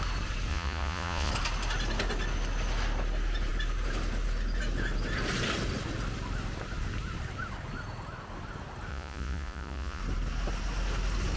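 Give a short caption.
Heavy low rumble of wind and road traffic on the microphone.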